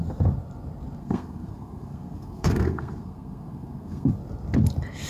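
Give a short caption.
A handful of short, dull knocks and thumps.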